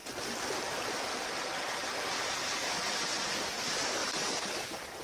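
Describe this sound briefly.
Small waves lapping and washing onto a shore.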